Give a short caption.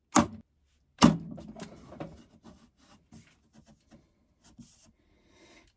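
A handheld nailer firing about ten sharp shots in quick succession, fastening a thin hardboard top along its edge, with light knocking and rattling between shots.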